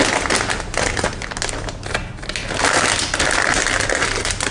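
Clear plastic bag around a motherboard crinkling and crackling as the board is slid out of it, louder just after the start and again around three to four seconds in.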